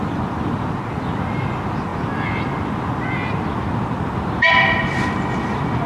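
A short whistle toot from a miniature steam locomotive, 'Tinkerbell'-class 0-4-2T "Petunia", as it approaches; it starts suddenly about four and a half seconds in and fades within about half a second. Faint bird chirps come before it, over a steady outdoor hiss.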